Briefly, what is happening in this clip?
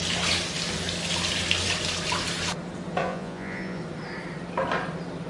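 Sponge scrubbing a metal wire dish-drying rack, with small clinks and knocks of the wires.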